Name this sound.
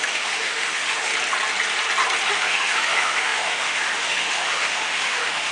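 rushing water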